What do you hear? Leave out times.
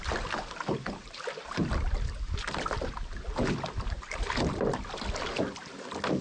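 Knocks, clatters and scrapes of gear and a paddle against a wooden canoe's hull as it is slid into the water and loaded.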